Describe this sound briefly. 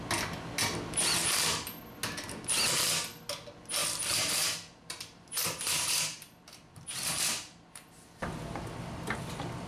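Milwaukee 3/8-inch cordless impact wrench running in a series of short bursts, spinning lug nuts onto a car wheel and snugging them.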